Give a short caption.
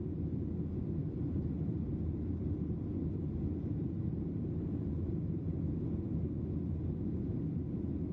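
Airplane cabin noise during the climb after takeoff: a steady, loud, low rumble of engines and airflow heard from inside the cabin.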